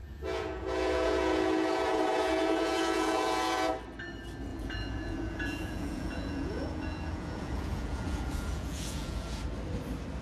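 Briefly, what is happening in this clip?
Norfolk Southern freight locomotive's horn sounding for a road crossing: the tail of one blast.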